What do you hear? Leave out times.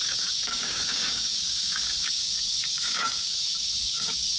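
A steady, high-pitched insect chorus, with scattered clinks and knocks from a metal ladle and cooking pot being handled.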